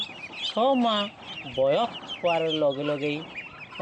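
Farmyard poultry calling: a constant scatter of quick high-pitched peeps, with several louder, lower calls that rise and fall in pitch.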